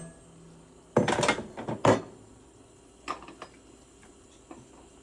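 Stovetop clatter as a gas range is wiped down with a cloth: a burst of rattling and knocking from the metal grates about a second in, then a few lighter clicks.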